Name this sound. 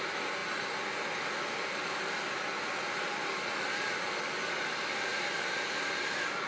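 gas torch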